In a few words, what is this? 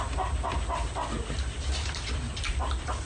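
chicken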